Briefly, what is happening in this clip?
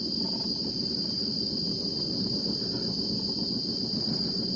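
A steady high-pitched insect drone over a constant low rushing noise.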